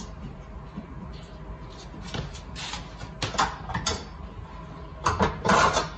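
Scattered light knocks and clinks of kitchen things being handled at a stand mixer, the loudest near the end as the metal mixing bowl is worked loose and lifted off the mixer.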